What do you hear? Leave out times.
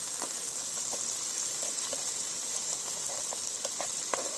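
Oysters, onion, potato and tomato sizzling in oil in a frying pan, with the scrape and tap of a metal spatula stirring them.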